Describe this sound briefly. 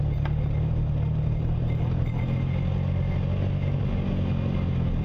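Dirt bike engine running while ridden along a rough woodland trail, its pitch rising and falling with the throttle.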